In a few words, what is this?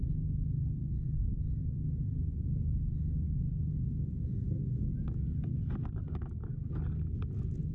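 rumble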